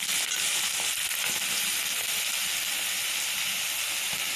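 Chopped onions, green chillies and curry leaves sizzling steadily in hot oil in a metal kadai. A steel spoon clicks against the pan about half a second and one and a half seconds in as they are stirred.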